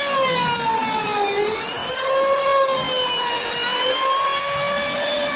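Router spindle motor on a homemade CNC router running with a high, steady whine. The whine wavers slightly in pitch and dips briefly about a second in and again near the end.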